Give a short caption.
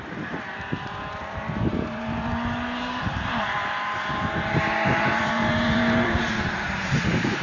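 A rally car running flat out on a wet stage.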